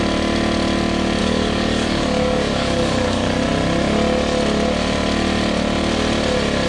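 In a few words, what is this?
ATV engine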